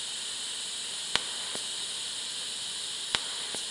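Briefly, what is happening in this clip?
TIG welding arc on thin stainless steel with the machine set to a very slow pulse.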